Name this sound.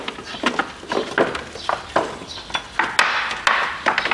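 parts handling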